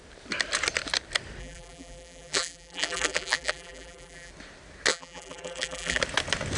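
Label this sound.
airsoft rifle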